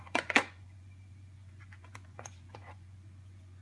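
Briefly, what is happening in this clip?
Chrome ratchet handle clinking sharply against the metal tools and plastic tray as it is lifted from a socket set case, three or four loud clicks.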